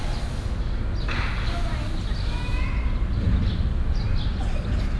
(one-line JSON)
{"title": "Sec., Daren Rd., Dacun Township - in the Park", "date": "2017-04-06 14:05:00", "description": "in the Park, sound of the birds, Traffic sound, Children's play area", "latitude": "23.99", "longitude": "120.54", "altitude": "24", "timezone": "Asia/Taipei"}